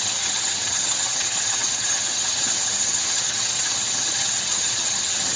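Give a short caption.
Diced chicken and onion sizzling steadily in a nonstick frying pan over a low flame as the chicken lets out its juices.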